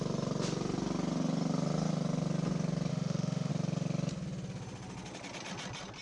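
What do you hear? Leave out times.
Two 212cc Tillotson go-kart engines running steadily while the kart is driven.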